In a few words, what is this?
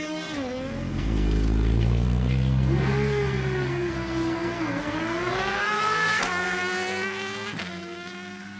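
motorcycle engine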